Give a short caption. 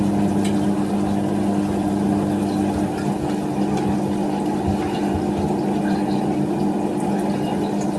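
Hoover Nextra HNWL 7146 front-loading washing machine in its wash phase, with a duvet in the drum: the motor hums steadily as the drum tumbles the wet load, with water sloshing.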